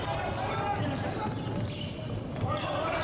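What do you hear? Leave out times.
Basketball dribbled and bouncing on a hardwood gym floor during play, with players calling and shouting, all echoing in a large hall.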